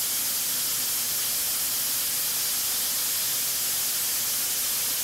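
Chicken drumsticks frying in a pan of hot grease: a loud, steady sizzle.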